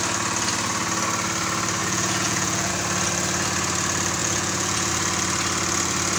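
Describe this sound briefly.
Small portable petrol water pump engine running steadily, driving water through a hose into the drill pipe of a hand-drilled borehole.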